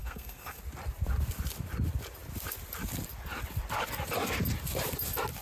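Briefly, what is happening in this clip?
Running footfalls thudding through dry grass and sagebrush, with the rustle and crackle of dry stems, as an Australian shepherd and the person following it run.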